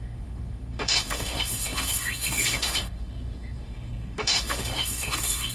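Two spells of dense mechanical clicking, each about two seconds long, as a wire linkage is fitted to a miniature tractor's wooden cultivator. A steady low hum runs underneath.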